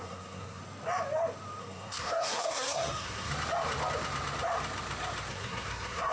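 Older car's petrol engine being cranked by the starter and catching about one and a half seconds in, then running on at a steady idle: a first start after sitting unused for a long time. A dog barks repeatedly over it.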